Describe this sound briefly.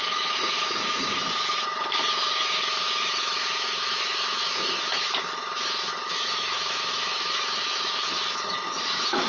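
Compressed-air gravity-feed paint spray gun hissing steadily as paint is sprayed in passes onto a steel almirah.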